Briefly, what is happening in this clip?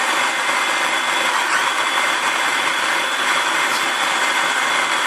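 Small electric blender running steadily with a high whine as it purées canned cat food and water into a soup.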